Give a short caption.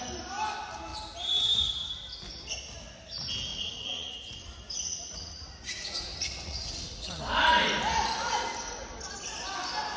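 Basketball bouncing on a hardwood gym floor, with players' voices ringing out in a large, echoing gymnasium.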